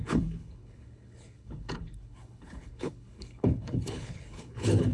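Light handling noise from hands working around a car's pedal assembly: a few scattered knocks and clicks with some rubbing, the loudest two in the second half.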